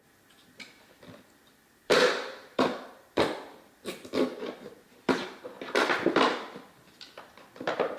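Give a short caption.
Stiff packaging of a new coaxial TV antenna cable being forced open by hand.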